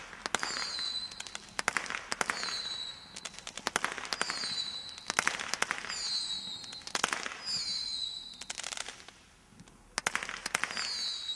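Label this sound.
roman candle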